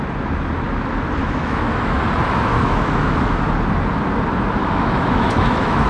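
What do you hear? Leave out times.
Road traffic.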